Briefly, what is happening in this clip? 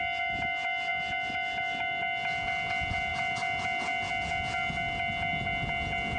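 Level-crossing warning bell ringing steadily, with train noise on the rails.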